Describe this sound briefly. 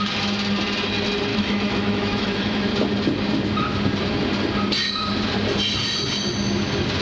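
Freight train running steadily on the track, heard from aboard a moving car: a continuous rumble of wheels on rail under a steady low drone.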